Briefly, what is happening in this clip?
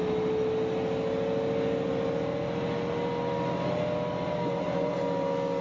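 Karosa B951E city bus heard from inside, its engine and Voith four-speed automatic gearbox running on the move with a steady whine.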